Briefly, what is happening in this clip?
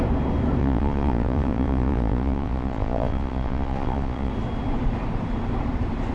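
JR West 223 series 2000-subseries electric multiple unit running steadily: a continuous low rumble of wheels on rail, with a few sharp knocks from the track.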